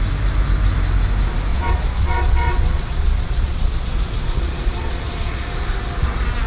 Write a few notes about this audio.
Birdsong, Cicadas sound, Traffic Sound, Dogs barking, The weather is very hot, Fighter flying through, Binaural recordings